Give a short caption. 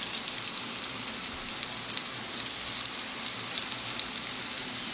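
Breaded snook pieces sizzling and crackling in hot oil in a stainless steel frying pan.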